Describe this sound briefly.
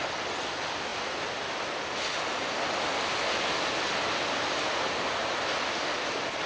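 Ocean surf breaking on a beach: a continuous rushing wash of waves that swells and eases.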